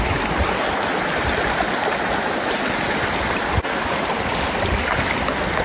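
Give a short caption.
Small spring creek running steadily over a gravel bed.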